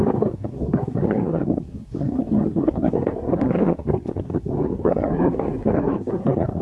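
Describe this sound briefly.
Wind buffeting the camera's microphone, an uneven rushing noise that rises and falls in gusts.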